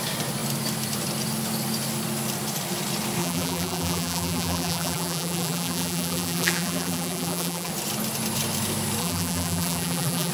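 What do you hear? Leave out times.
Semi-automatic electric crepe-making machine running.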